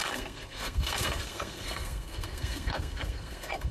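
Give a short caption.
Thin bamboo strips being woven by hand into a round bamboo hen coop: irregular rustling, scraping and sharp clicks as the strips are bent and threaded through one another.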